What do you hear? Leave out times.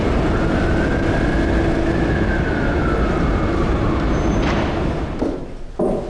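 Steady city traffic noise with a distant siren wailing in one slow rise and fall.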